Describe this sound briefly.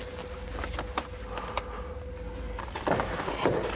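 Plastic interior trim panels of a Mercedes C-Class W206 being pressed and clipped back into the passenger-side dashboard.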